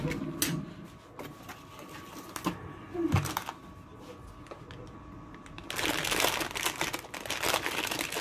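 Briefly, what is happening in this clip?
Small plastic toy pieces and packaging being handled.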